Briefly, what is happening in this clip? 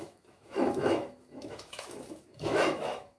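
Hands kneading moist arepa dough of precooked white corn flour in a ceramic bowl.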